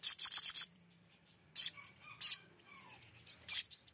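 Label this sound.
sunbird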